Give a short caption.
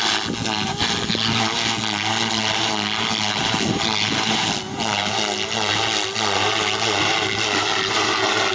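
Radio-controlled model helicopter flying aerobatics, its rotor and drivetrain buzz rising and falling in pitch as it manoeuvres.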